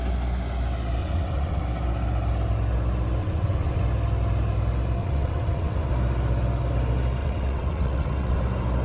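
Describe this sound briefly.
Sonalika DI 750 III tractor's diesel engine running under load as it pulls a trolley heaped with soil.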